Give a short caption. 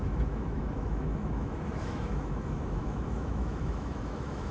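A car driving along a paved road.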